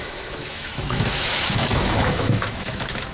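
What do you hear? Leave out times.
Handling noise of gloved hands working close to the microphone: irregular rustling and rubbing against the fibreglass floor while sealant is squeezed from a tube around a drain plate.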